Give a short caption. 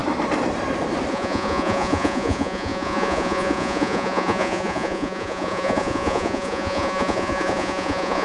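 A long train of empty autorack freight cars rolling steadily past on steel wheels, a continuous rumble and clatter of wheels on rail, with a faint high tone that comes and goes.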